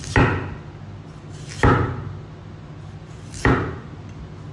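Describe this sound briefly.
Large kitchen knife slicing a peeled raw potato into thick slices on a round wooden chopping block.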